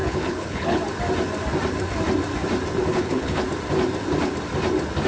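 Old stationary diesel engine with a large flywheel running steadily, with a rhythmic mechanical clatter.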